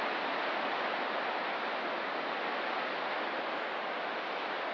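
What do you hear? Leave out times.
Ocean surf, a steady, even rush of water with no separate wave crashes standing out.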